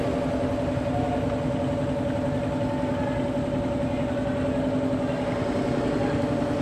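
Small motorcycle engines idling steadily.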